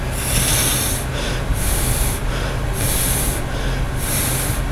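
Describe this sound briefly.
A single sharp click.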